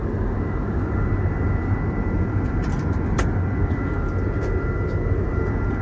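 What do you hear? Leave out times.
Airbus A220 airliner's steady engine and airflow roar, heard from inside the cabin.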